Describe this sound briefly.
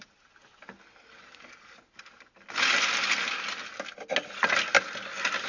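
Toy Hotpoint washing machine running its drum, a rattling, clicking plastic clatter in two spells.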